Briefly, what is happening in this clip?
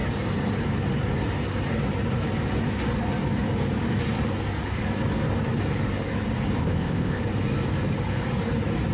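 Steady drone of city traffic.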